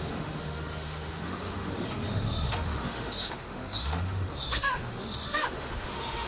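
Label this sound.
penguin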